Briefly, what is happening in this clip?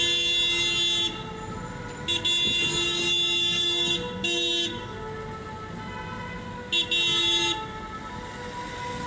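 Car horn honking in three long blasts.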